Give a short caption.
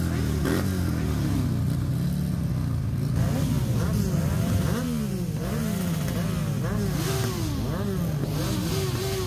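A crowd of motorcycle engines running, with throttles blipped over and over so the engine notes rise and fall again and again.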